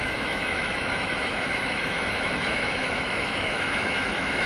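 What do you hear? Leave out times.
Approaching train heard from a distance: a steady rumble that grows slowly louder, with a faint steady hum in it.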